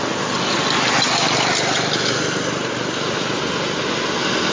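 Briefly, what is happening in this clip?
Road traffic: motor vehicles passing, engine and road noise swelling and fading several times.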